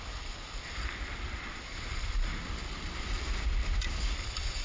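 Wind buffeting the microphone of a camera moving downhill on skis, a low rumble that grows louder toward the end, over the hiss of skis sliding on packed snow. Two faint clicks come about four seconds in.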